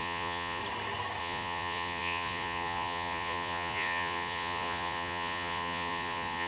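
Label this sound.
water tap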